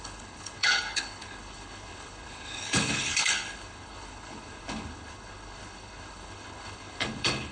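Metal frying pan clinking and knocking against the gas stove's grate as it is lifted, tilted to spread thin crepe batter, and set back down: several separate knocks in clusters, the loudest about half a second in with a brief metallic ring.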